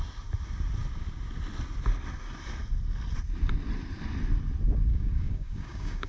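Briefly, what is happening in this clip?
Wind buffeting the microphone of a stick-held action camera while snowboarding, under the hiss of the snowboard sliding over snow.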